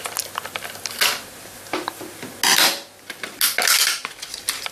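Scissors snipping and a clear plastic packaging box crackling and clicking as it is cut and pried open, in short sharp bursts that are loudest about halfway through.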